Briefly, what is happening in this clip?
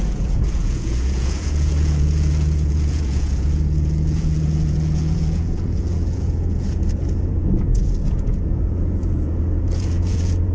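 Car cabin noise: the engine idles low and steady with a faint regular ticking.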